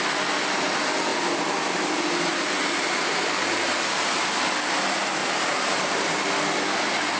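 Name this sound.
vacuum cleaner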